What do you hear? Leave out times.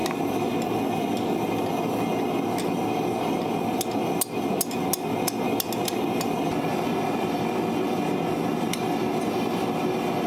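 Hand hammer striking hot steel on an anvil, shaping a snake forged from a farrier's rasp.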